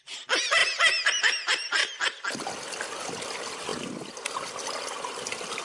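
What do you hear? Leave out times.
A person laughing in a quick run of short bursts.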